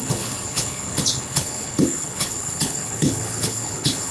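A steady high-pitched insect drone, with a regular knocking beat about two and a half times a second over it.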